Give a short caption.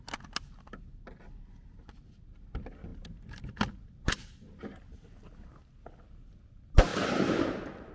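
Metallic clicks and clacks of a 300 Blackout AR-style rifle being worked by hand to clear a failure to feed.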